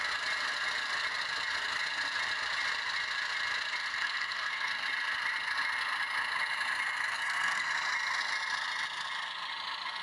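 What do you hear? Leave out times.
HO scale Atlas ALCO RS-1 model locomotive running.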